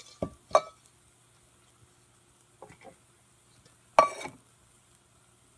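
A few light metal taps and clinks of metal cookware being handled. The loudest is a ringing metal clink about four seconds in.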